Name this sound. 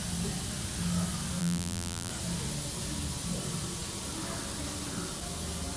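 hiss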